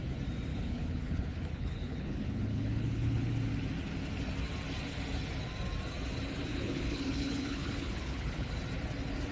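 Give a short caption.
Steady rumble of a line of police cars driving past on a wet road, heard from inside a car.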